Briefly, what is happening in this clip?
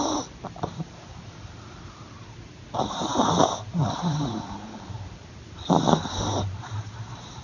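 A small black-and-tan dog snoring in its sleep.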